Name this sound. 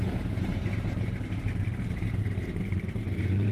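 V8 engine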